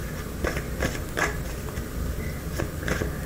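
A deck of oracle cards being shuffled by hand: faint, scattered soft clicks and flicks, about half a dozen over four seconds.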